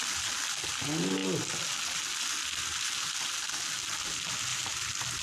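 Pomfret sizzling as it grills, a steady hiss with light crackles. A short voiced hum comes about a second in.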